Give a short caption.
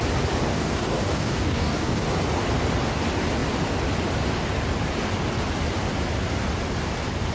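A waterfall pours into a rock pool of a mountain river gorge with a loud, full rush of white water.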